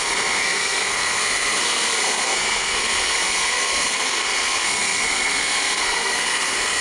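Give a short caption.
Nickel Plate Road 765's steam boiler venting excess steam through the safety valves atop the boiler: a loud, steady hiss that runs without a break. It is the sign of a boiler at full pressure blowing off built-up steam while the locomotive stands and cools.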